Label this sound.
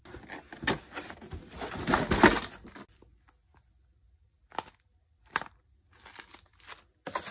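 cardboard packaging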